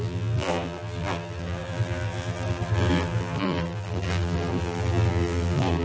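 Hand tap and tap wrench recutting a stripped M10 × 1.25 bolt thread in metal, giving four sharp metallic clicks, the loudest about a half and three and a half seconds in. Under it a small engine runs steadily.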